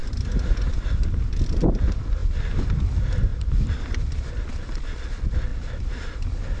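Mountain bike rolling fast along a dirt singletrack: tyre noise on the dirt with scattered clicks and rattles from the bike, under a heavy wind rumble on the microphone.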